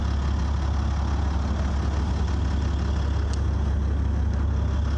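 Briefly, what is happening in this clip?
Heavy tow truck's engine idling steadily, a constant low drone heard from the truck's cab.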